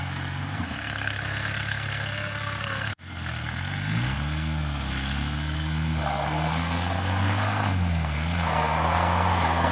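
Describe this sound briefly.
Peugeot 504 pickup's diesel engine revving, its pitch rising and falling several times.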